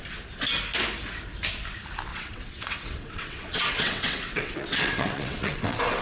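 Irregular sharp clicks and knocks of airsoft play: shots and BBs striking plastic drums and debris, about a dozen over several seconds, loudest in pairs about half a second in and again around three and a half and four and a half seconds in.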